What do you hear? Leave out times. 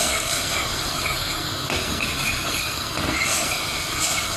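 Metal spoon stirring in a stainless steel pot of warm milk and cream with coffee, scraping and clinking irregularly against the pot's sides and bottom, over a steady hiss.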